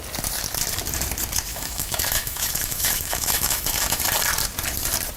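Foil wrapper of a baseball card pack being torn open and crinkled by hand: a faint, irregular run of crackles and rustles that stops near the end as the card stack comes out.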